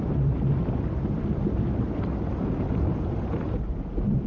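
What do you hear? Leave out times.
Steady low rumbling water noise, as heard underwater near the surface.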